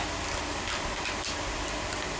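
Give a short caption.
Scattered light clicks and taps, irregular, from small makeup containers and tools being handled on a table, over a faint low hum.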